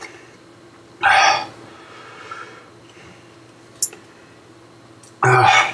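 A man breathing in pain from the burn of a Trinidad Moruga Scorpion superhot pepper: one sharp, hissing breath out about a second in, and a short voiced breath out near the end.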